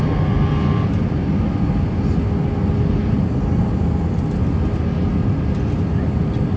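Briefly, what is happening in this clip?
Steady, even rumble of jet engine noise and airflow heard inside the cabin of an Airbus A319-131 on approach to land with its flaps extended. The aircraft has IAE V2500 turbofan engines.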